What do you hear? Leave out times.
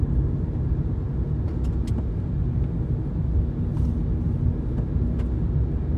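Steady low rumble of a car's road and engine noise heard inside the cabin while driving, with a few faint clicks.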